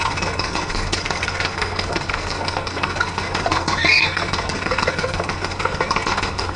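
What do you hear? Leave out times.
A fork beating raw eggs in a bowl.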